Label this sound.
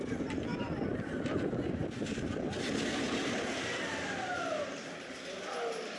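roller coaster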